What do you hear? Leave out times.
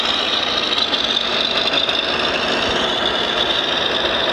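Radio-controlled model construction machinery running: a steady high electric motor and hydraulic pump whine over an engine-like rumble.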